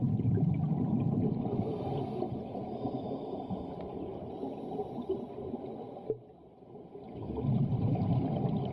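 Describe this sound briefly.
A scuba diver's breathing through a regulator, heard underwater.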